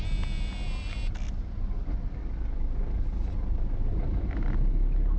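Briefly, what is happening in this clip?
Car engine and road rumble heard from inside the moving car's cabin, with a few short horn toots.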